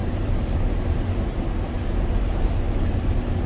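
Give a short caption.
Inside the driver's cab of a MAN Lion's City city bus with a biogas engine, driving at speed on a snow-covered road: a steady low rumble of engine and road noise.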